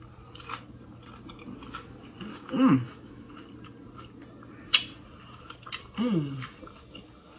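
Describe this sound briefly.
Close-up chewing of a crunchy hard-shell corn taco, with a few sharp crisp crunches.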